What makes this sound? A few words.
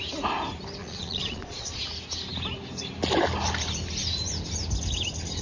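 fish splash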